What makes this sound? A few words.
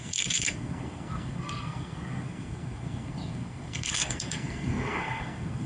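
hand tool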